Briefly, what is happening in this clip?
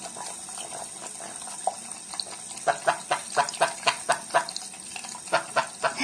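Tap water running steadily into a sink.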